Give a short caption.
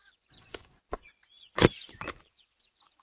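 Laptop keyboard keys clicking, about six separate taps with gaps between them.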